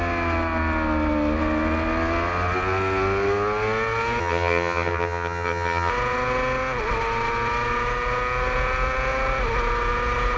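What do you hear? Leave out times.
600cc race motorcycle engine on track: after a brief drop in revs it accelerates hard through the gears, the pitch climbing and dropping back at four quick upshifts, holds at high revs.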